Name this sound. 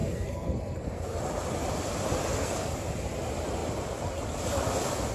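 rushing noise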